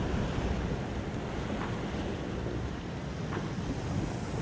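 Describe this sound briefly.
Ocean surf breaking and washing over jetty rocks, a steady rushing of waves.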